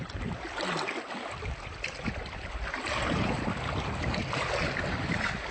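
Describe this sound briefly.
Wind rushing over the microphone, with small waves lapping against the rocky shore.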